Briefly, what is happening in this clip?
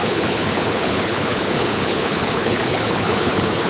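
Steady rush of water from a small creek cascade pouring over low rock ledges.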